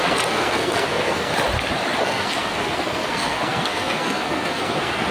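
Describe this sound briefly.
Shallow rocky river running over stones: a steady rushing, babbling flow, with a few light knocks here and there.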